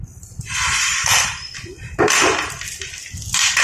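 Slate pencils clattering against each other as a hand rakes and scoops through a heap of them, in three bursts of dry, clicking rattle.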